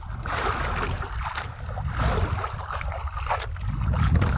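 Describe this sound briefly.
Wind buffeting the microphone over water sloshing against a small boat's hull, with a few sharp knocks scattered through.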